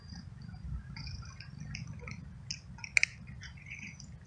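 Tabby kitten crunching dry cat-food kibble: a run of small, irregular crunches, with one sharper click about three seconds in.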